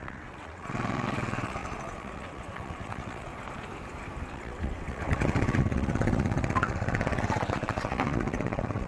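Motorcycle engine running close by, a low rumble that grows louder about five seconds in and eases near the end, with wind on the microphone.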